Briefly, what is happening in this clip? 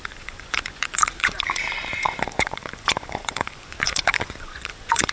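Water slapping and splashing against a waterproof action-camera housing bobbing at the surface, heard as irregular sharp clicks and crackles.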